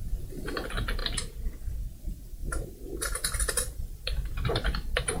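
Computer keyboard typing in short irregular bursts of keystrokes, with pauses between them.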